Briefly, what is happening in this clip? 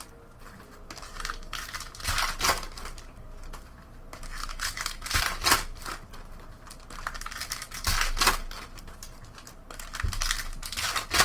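Foil wrappers of 2016 Panini Contenders Draft Picks card packs being torn open and crinkling.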